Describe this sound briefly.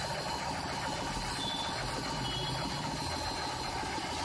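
Small electric motor running steadily, driving a miniature chaff cutter's flywheel and blade by string belts.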